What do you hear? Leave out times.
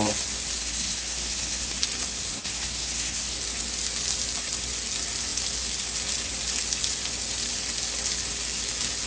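A frying pan of diced tomatoes, onion and corned pork sizzling steadily on the stove.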